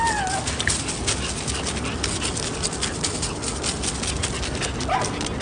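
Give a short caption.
Dry fallen leaves crunching and rustling under a corgi's paws as it walks through them.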